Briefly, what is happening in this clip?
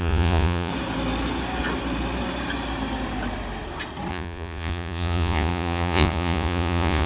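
Caterpillar 434E backhoe loader's diesel engine working under load, revving up and dropping back several times as the loader pushes and dumps soil. A few sharp knocks stand out.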